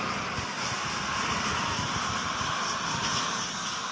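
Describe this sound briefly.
Wheel loader's diesel engine working.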